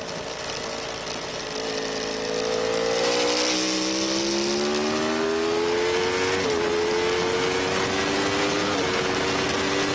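Inline-four superbike engine heard onboard, accelerating hard out of a corner with the pitch climbing steadily, then shifting up twice, about six and a half and nine seconds in, the revs dropping briefly and climbing again after each shift.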